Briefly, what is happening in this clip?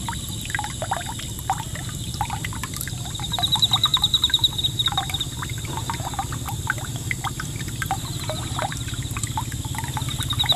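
Water from a small 5-volt submersible solar pump's jet splashing and trickling steadily back onto a pond surface. Short, high, rapid trills recur several times over it.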